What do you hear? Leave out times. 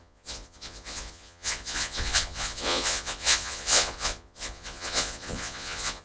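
Trading-card pack wrappers crinkling and tearing as packs are ripped open. A few faint clicks come first.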